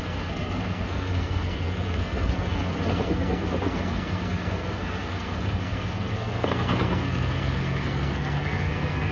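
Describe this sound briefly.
The San Cristoforo car ferry's diesel engines run with a steady low drone as the ferry manoeuvres into port.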